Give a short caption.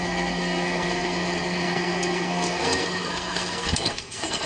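Small electric-driven winch of a tripod drop-hammer pile driver running with a steady hum while it hoists the hammer.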